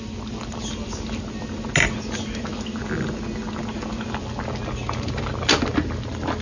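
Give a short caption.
Kitchen appliances being handled: a few sharp clicks and knocks over a faint steady hum.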